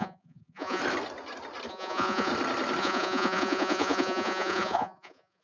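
Brother electric sewing machine stitching, after a few light clicks: the motor starts about half a second in, runs a little slower at first, then steady and faster, and stops about four and a half seconds in.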